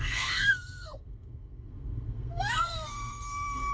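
A toddler squealing twice in high-pitched shrieks: a short one that rises and then drops away about a second in, and a longer, held one near the end. A steady low car-cabin hum runs underneath.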